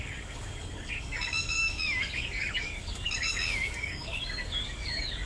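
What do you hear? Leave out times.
Many birds chirping and calling in an outdoor chorus, short chirps and trills overlapping throughout, over a faint steady high tone and a low rumble.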